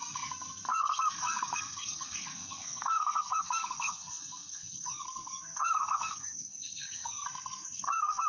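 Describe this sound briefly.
Zebra dove (perkutut) cooing.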